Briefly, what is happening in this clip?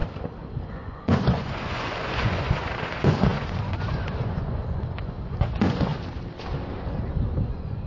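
Aerial fireworks shells bursting.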